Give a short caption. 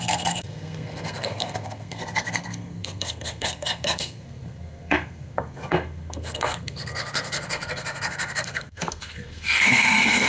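Razor scraper scraping grime and rust off a metal hand plane part in short irregular strokes.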